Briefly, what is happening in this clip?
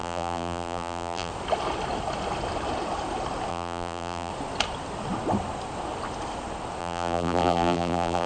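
Steady rush and ripple of shallow river water running over rocks. Scattered small splashes come from a kayak paddle.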